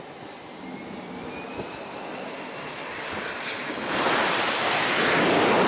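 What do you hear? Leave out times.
Carrier jet's engine whine on approach, one tone gliding upward.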